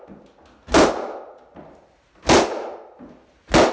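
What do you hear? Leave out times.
Latex party balloons bursting one after another as they are stomped underfoot.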